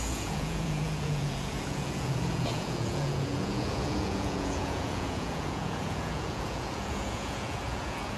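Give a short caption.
City street traffic noise: a steady rumble of cars passing.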